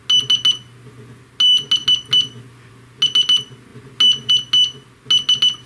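Piezo buzzer on a breadboard giving high-pitched beeps as a straight telegraph key is keyed in Morse code: five groups of short and long beeps, the last three spelling S-O-S.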